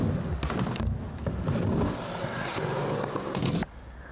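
Skateboard wheels rolling on concrete with a low rumble, broken by several sharp clacks of the board on the ground. The rolling stops near the end and it turns much quieter.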